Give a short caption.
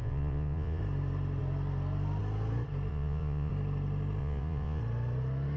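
Yamaha FZ1's inline-four engine running through a LeoVince GP-style aftermarket exhaust.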